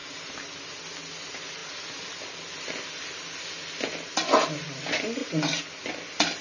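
Chopped vegetables (cabbage, carrot, beans, onion) sizzling in oil in a metal kadai, a steady hiss. From about halfway, a metal ladle scrapes and knocks against the pan in quick strokes as the vegetables are stirred.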